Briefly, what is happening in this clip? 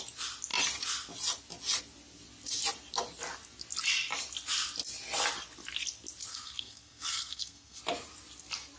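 Wooden spoon stirring watery chicken curry gravy in an aluminium pressure-cooker pan: irregular wet squelches and sloshes with scrapes against the pot.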